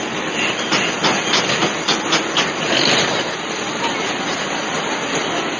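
Cormorants splashing and flapping across the water as they take off: a run of sharp slaps through the middle and a louder splash about two and a half seconds in, over a steady background hiss.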